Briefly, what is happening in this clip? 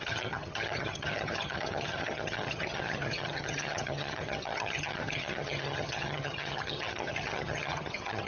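A thin stick stirring green water (chlorella culture) in a plastic bottle, clicking and rattling rapidly against the plastic walls with a little water movement, mixing in freshly added fertilizer.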